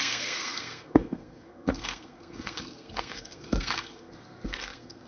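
Electric pepper grinder whirring, its motor winding down and stopping about half a second in. Then raw chicken pieces are squished and tossed by hand in a glass bowl: short wet slaps and clicks roughly once a second.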